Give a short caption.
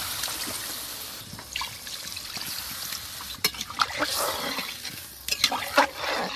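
Potatoes and mutton fat in masala sizzling in a hot metal karahi as water is poured in.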